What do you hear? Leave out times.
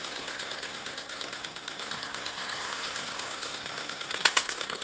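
Homemade drink-can Stirling engine running fast.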